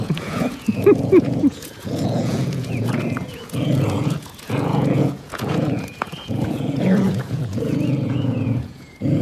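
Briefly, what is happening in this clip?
Two dogs, a German Shepherd and a black shaggy dog, growling in play while tugging on a rope toy.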